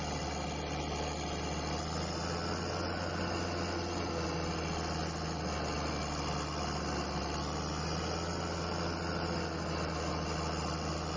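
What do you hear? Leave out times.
Fendt 916 tractor's six-cylinder diesel engine running steadily, heard close to its exhaust stack, with a faint whine that wavers gently in pitch.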